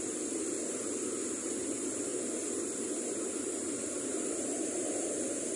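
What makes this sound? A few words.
waterfall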